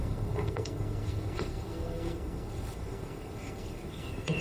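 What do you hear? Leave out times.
Scattered metal clinks, taps and scrapes of a screwdriver and wrench on the connecting-rod cap screws inside a vintage Speedy Sprayer air compressor's crankcase during disassembly.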